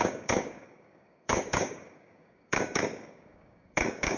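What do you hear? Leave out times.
Semi-automatic rifle fire from an AK-47 in 7.62×39 fitted with a Tactical Advantage Armory FH-47 titanium birdcage muzzle brake: about fourteen sharp shots, mostly in quick pairs, each ringing off into an echo.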